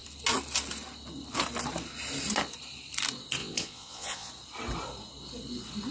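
A knife cutting and prying at a charred coconut shell on a foil-lined plate, giving a few scattered sharp clicks with light scraping and foil rustling between.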